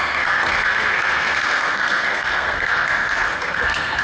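Spectators in a sports hall applauding steadily after a point in a table tennis match. Near the end come a few sharp clicks of the ball as the next rally begins.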